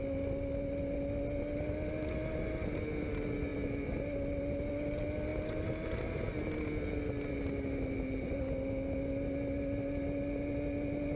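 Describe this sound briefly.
Sport motorcycle engine running under way, recorded on the bike with wind rush on the microphone.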